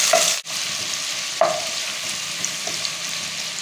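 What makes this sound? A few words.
frying pot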